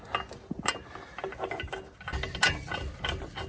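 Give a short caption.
Lug nuts being handled and threaded onto the wheel studs of a mobile home axle hub: scattered small metal clicks and clinks.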